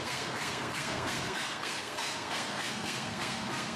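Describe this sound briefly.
Two steam locomotives double-heading, one a 1924 H.K. Porter saddle tank, exhaust chuffing hard and in rhythm as they work the train.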